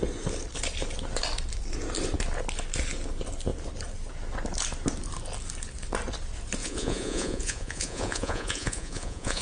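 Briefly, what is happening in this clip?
A person biting and chewing crunchy food, with wet mouth sounds and many sharp crunches scattered throughout.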